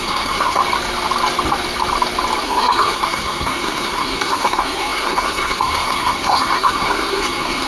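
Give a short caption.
Water trickling and dripping steadily, with a faint steady hum underneath and an occasional small click.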